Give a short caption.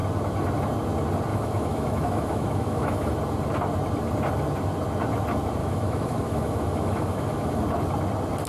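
Hoover Visiontech Infinity VTV581NC tumble dryer running on its Rapid 40 drying programme: a steady hum from the motor and fan as the drum turns with a bathmat tumbling inside.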